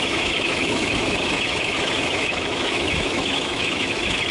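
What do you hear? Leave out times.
Passenger train running at speed, heard from an open coach window: a steady rush of wheel and track noise mixed with air rushing past.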